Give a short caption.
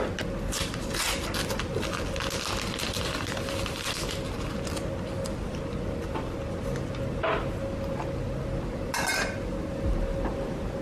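Kitchen handling sounds: a drawer is pulled open, tea boxes are rummaged through, and glassware and dishes give scattered clinks and knocks.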